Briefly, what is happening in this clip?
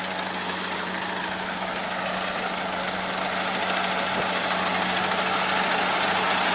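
Kubota ARN460 rice combine running, its diesel engine and machinery giving a steady drone with a constant low hum as it crawls through the paddy on its tracks.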